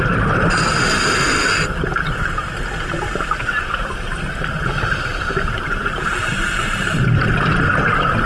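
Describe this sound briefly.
Scuba diver breathing through a regulator underwater.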